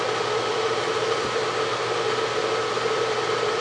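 Steady background hum and hiss with no change in level, like a fan or other small machine running.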